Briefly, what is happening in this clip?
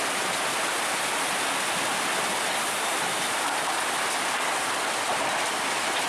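Heavy rain pouring down: a loud, steady hiss of rain falling on a wet road.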